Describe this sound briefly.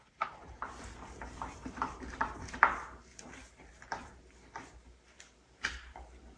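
Hand screwdriver driving screws into the base of a Klipsch RF-7 III tower speaker: faint, scattered clicks and scrapes of the tool and screws.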